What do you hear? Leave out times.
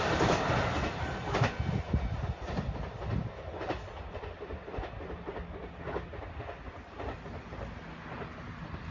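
Nagano Electric Railway 2100-series 'Snow Monkey' limited express electric train passing at speed close by, wheels clicking over the rail joints.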